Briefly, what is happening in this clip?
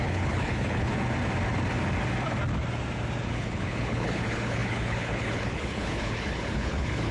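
Infiniti G35 coupe's V6 engine running at a steady high highway speed, heard from inside the cabin over loud road and wind noise.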